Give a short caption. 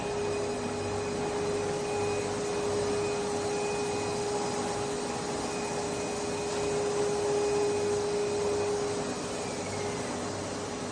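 Stretch film production line machinery running: a continuous blowing hum with a steady mid-pitched whine.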